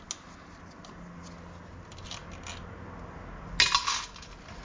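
Metal hand tools and bolts clinking as the transmission filter's bolts are taken out with a ratchet: a few sharp clicks, then a louder metallic clatter about four seconds in.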